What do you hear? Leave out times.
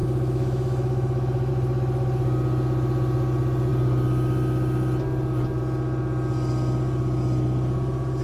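Kubota KX057-4 mini excavator's four-cylinder diesel engine running steadily at working revs as the machine swings and works its bucket and thumb to grab a log round.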